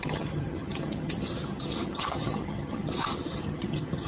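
Grated carrot tipped from a plastic plate into a plastic bowl of chopped onion: soft scattered clicks and scrapes of the dishes, with a couple of brief squeaky scrapes, the louder ones about two and three seconds in.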